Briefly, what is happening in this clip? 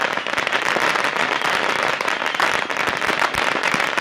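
Many strings of firecrackers popping at once in a dense, continuous crackle. Now and then a louder single bang stands out above it.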